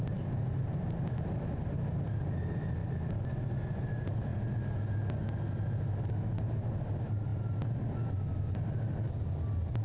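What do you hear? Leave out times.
Electric tram running along its track, heard from inside just behind the driver's cab: a steady low rumble of wheels on rails.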